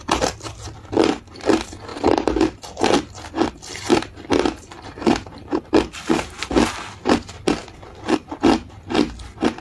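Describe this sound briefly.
A person chewing mouthfuls of crushed ice.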